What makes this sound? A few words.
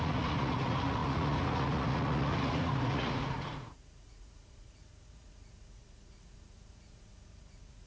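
car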